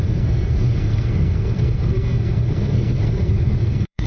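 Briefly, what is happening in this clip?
A car driving along a road, heard from inside the cabin: a steady, loud low rumble of engine and road noise.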